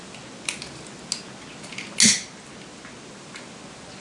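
Handheld lighter clicking: a few faint clicks, then one sharp, louder click a little over two seconds in.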